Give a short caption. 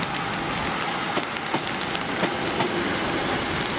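Northern class 323 electric multiple units moving through the station on wet track in heavy rain: a steady rush of wheel and rail noise with a few clicks over the joints.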